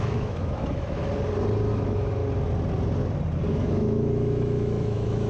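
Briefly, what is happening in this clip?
Off-road vehicle engine running under varying throttle, its pitch rising and falling, over a steady rushing noise.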